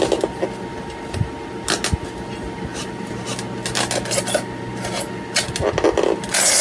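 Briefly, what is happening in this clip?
Small handling noises of tabletop crafting: scattered light taps and clicks.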